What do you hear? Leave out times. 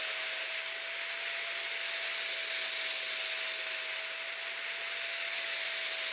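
Angle grinder with an 80-grit flap disc grinding the edge of a steel test piece: a steady motor whine under a loud grinding hiss.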